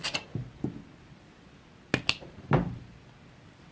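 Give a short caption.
Heat transfer vinyl being weeded with a pointed weeding pick: scattered sharp clicks and crackles as the pick lifts the vinyl and the plastic carrier sheet flexes against the table.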